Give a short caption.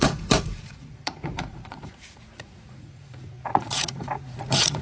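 Metal hand tools working on a car's front shock-absorber strut: a handful of sharp metallic clicks, one with a brief high ping. After a short lull comes a run of irregular clicking and scraping of metal on metal.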